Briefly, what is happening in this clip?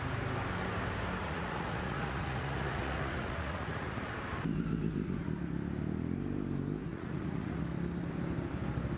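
Busy town-street traffic: motor scooters and cars running and passing, with a steady low engine hum. The traffic sound changes abruptly a few times.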